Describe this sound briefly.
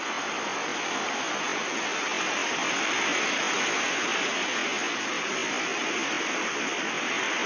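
Sea surf breaking and washing up a beach.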